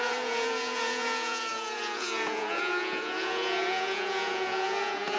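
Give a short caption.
Restricted-class 600cc micro sprint cars racing on a dirt oval, their motorcycle engines at high revs.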